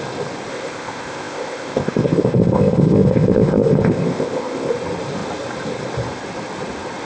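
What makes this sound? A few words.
scuba regulator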